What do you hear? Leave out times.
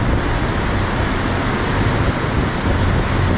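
Steady rush of wind and sea noise along the open promenade deck of a cruise ship under way, with wind buffeting the microphone.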